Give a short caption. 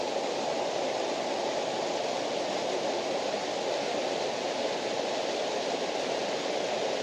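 Waterfall rushing in a steady, unbroken wash of falling water.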